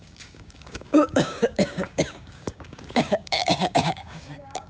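A boy coughing hard again and again, right up against the phone's microphone, in a run of loud irregular coughs that starts about a second in.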